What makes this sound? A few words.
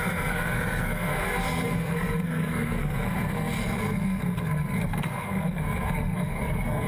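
car engine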